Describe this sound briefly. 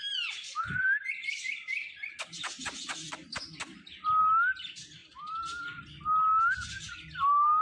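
Indian ringneck parakeet calling: a long run of sharp rising whistles and arched squawking chirps.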